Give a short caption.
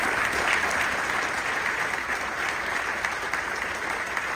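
Audience applauding.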